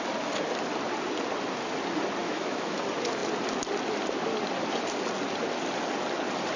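Water pouring and dripping from a wet cast net onto river stones, heard as a steady rain-like patter over the rush of a shallow rocky stream, with a few sharp clicks.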